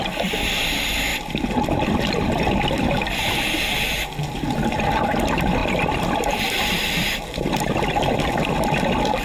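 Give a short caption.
Scuba diver breathing through a regulator underwater.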